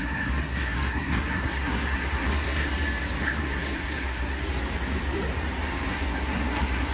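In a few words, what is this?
freight train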